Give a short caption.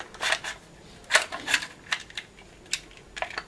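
Scattered plastic clicks and knocks from a hand-cranked pencil sharpener being handled and turned over.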